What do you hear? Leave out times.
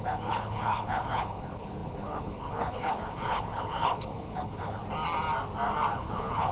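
Flock of domestic geese honking, many short overlapping calls.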